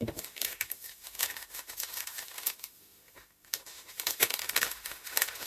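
Clear plastic treat bag crinkling and crackling in the hands as a paper embellishment is pushed into it. It quietens about two and a half seconds in, then crinkles more busily again.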